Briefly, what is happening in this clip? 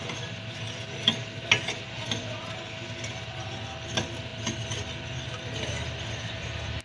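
A steel spoon stirring syrup and powdered sugar into water in a glass bowl, with faint scattered clicks and scrapes of the spoon against the glass over a steady low background hum.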